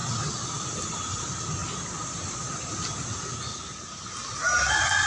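A bird's long, loud call, held with several steady pitches, starting near the end over a steady faint outdoor hiss.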